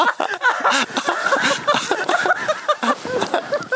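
People whooping, yelling and laughing in excitement, a run of rising and falling wordless shouts.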